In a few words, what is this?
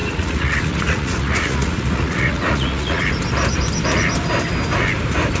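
dog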